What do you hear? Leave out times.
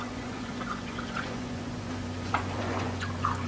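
White wine being poured from a glass bottle into cut-glass wine glasses: a faint, uneven gurgle and splash of liquid, with a few light clicks along the way.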